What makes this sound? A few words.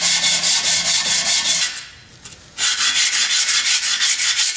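sandpaper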